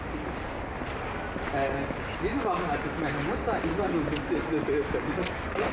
Planufer, Berlin, Deutschland - Soundwalk Planufer
Soundwalk: Along Planufer until Grimmstrasse
Friday afternoon, sunny (0° - 3° degree)
Entlang der Planufer bis Grimmstrasse
Freitag Nachmittag, sonnig (0° - 3° Grad)
Recorder / Aufnahmegerät: Zoom H2n
Mikrophones: Soundman OKM II Klassik solo